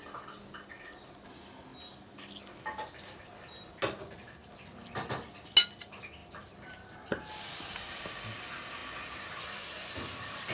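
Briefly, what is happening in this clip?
Kitchen utensils clinking and knocking against dishes while food is prepared.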